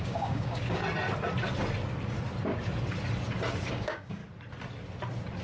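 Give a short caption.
Steady low hum of a restaurant room.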